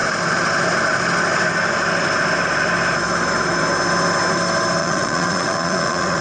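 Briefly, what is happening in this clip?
Small hobby lathe running at full speed while a cutter takes small passes, turning a pool cue's ferrule and tip down to the shaft diameter.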